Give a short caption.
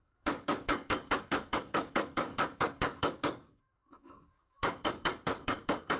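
Steel blade tapping the sheet-metal door of a Mitsubishi L300 van to work out a dent without breaking the paint. A few scattered taps come first.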